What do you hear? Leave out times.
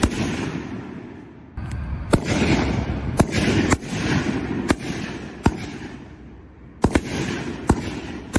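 Aerial firework shells launching and bursting: a string of sharp bangs over a rushing hiss, in about five volleys with short lulls between.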